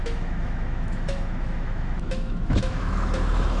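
Road traffic heard from inside a car cabin: a steady low engine rumble that grows louder over the second half as a large tanker truck moves alongside.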